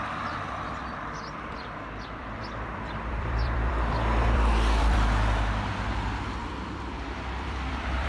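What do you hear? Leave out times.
Cars passing by on a road, about four of them, each swelling up and fading away with a low engine and tyre rumble.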